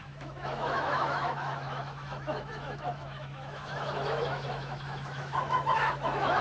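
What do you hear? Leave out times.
People laughing and chuckling over a steady low hum.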